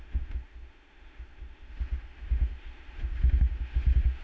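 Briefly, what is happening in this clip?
A mountain bike rolling fast over dirt singletrack: irregular low thumping and rattling as the bike and camera jolt over bumps, under a steady hiss of tyres and wind, with a few sharp knocks.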